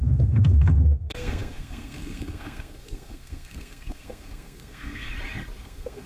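Wind buffeting the microphone as a loud low rumble for about a second and a half, then, after a cut, a much quieter stretch with small clicks and handling noises from an angler's fishing rod.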